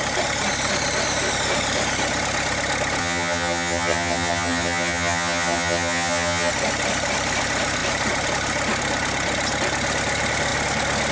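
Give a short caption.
Caterpillar diesel engine running steadily and driving a vintage Lokomo jaw rock crusher, its flywheel turning.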